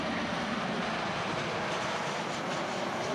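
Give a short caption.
Boeing 737-800 airliner's CFM56-7B jet engines on landing approach.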